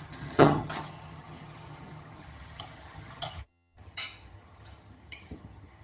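A door is pushed shut with a short squeak and then a loud bang about half a second in. After a brief drop-out, a fork clinks lightly a few times against a steel saucepan while stirring instant noodles.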